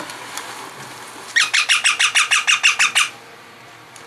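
Young rose-ringed parakeet calling: a rapid string of about a dozen calls, roughly seven a second, starting about one and a half seconds in and lasting under two seconds.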